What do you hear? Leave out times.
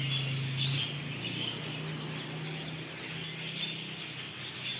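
Many caged songbirds chirping and twittering together, over a steady low hum.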